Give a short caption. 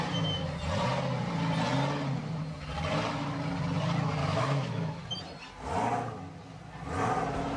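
Unlimited 4400-class rock-racing car's engine revving up and down in bursts as it crawls over boulders.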